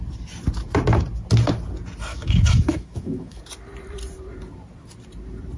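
Cardboard packaging of an Apple Watch box being handled: a few sharp knocks and scrapes as the inner sleeve is lifted out, loudest a little before halfway. Then quieter rubbing as the watch is turned over in the fingers.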